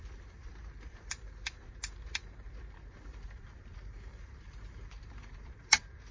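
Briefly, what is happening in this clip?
Small handling sounds inside a parked van at night over a low, steady rumble.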